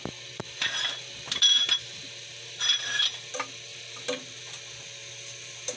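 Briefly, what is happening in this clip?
Wooden spatula stirring and scraping garlic and onion through melted butter in a stone-coated pot.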